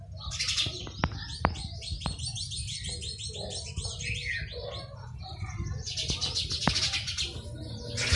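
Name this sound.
sparrow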